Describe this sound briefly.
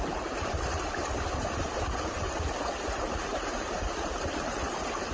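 Small woodland stream running steadily over a low step of stones, its water splashing in a continuous even rush.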